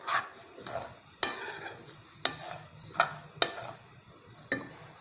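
Metal spoon stirring and scraping cumin and coriander seeds as they dry-roast in a metal frying pan: a run of short rattling sweeps, roughly one a second, the loudest about one and a half seconds in.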